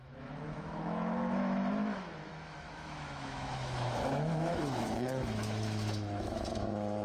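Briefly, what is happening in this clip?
Rally cars passing one after another on a gravel special stage, each engine revving hard, with the pitch climbing and dropping repeatedly through gear changes and lifts off the throttle in the corner.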